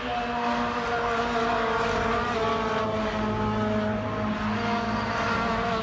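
Engine noise: several steady tones that slowly fall in pitch, swelling about half a second in and holding at that level.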